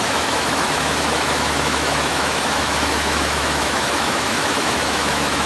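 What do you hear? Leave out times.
Steady rush of stream water cascading over rocks.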